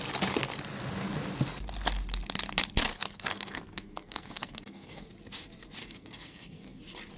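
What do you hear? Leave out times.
Clear plastic packaging crinkling and rustling as hands handle and open packs of scrapbook stickers, in several bursts with quieter clicks and handling between.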